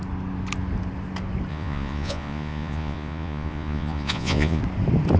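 Wind on the microphone and shallow sea water sloshing on a reef flat, over a steady low hum. A louder rush of splashing water comes near the end.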